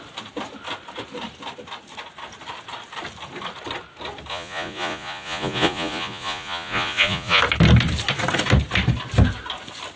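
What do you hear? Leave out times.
Irregular knocking, scrabbling and rustling from rabbits moving about on straw in wooden hutches.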